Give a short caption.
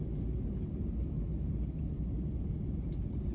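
Cabin noise over the wing of a Boeing 737-800: the CFM56 turbofan engines and rushing air make a loud, steady low rumble.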